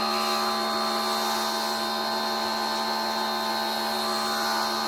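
Teande electric pressure washer running steadily under load as the wand sprays water onto the car: an even motor-and-pump hum with a clear steady tone, over the high hiss of the water jet.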